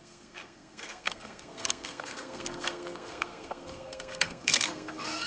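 Scattered clicks and knocks of handling, then the latch and frame of an aluminium storm door rattling near the end as a hand grips it to open the door.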